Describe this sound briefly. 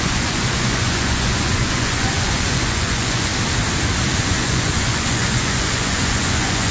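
Palovit Waterfall's water crashing into its plunge pool, a steady, loud rush, heard close up at the foot of the falls in the spray.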